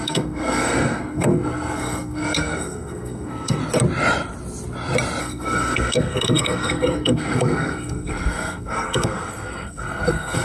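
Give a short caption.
Scattered metallic clicks and clinks of a wrench working a hydraulic fitting into the control valve of a log splitter, coming at irregular intervals.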